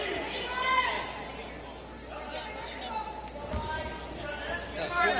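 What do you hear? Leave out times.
Basketballs bouncing on a hardwood gym floor, repeated low thumps, under the chatter of players' and spectators' voices echoing in the gymnasium.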